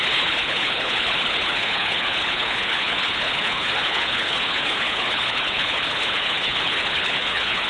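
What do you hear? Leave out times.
Loud, steady static hiss on a recorded telephone call, with no voice on the line.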